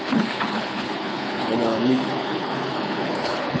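Garden hose running water steadily into a plastic bucket, with a short knock near the start.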